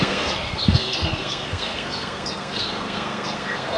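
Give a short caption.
Common blackbirds at a nest box.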